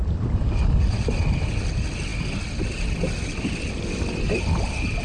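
Wind rumbling and buffeting on the microphone. A steady high whine starts about half a second in and holds.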